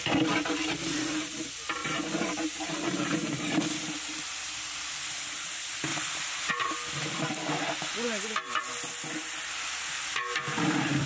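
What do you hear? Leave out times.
Raw chicken pieces frying in hot oil and onions in a large aluminium cooking pot: a steady sizzling hiss, with scattered knocks and scrapes of a metal ladle against the pot as more chicken is tipped in and stirred.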